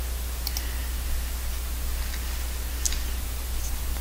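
A few faint computer mouse clicks over a steady low electrical hum and hiss.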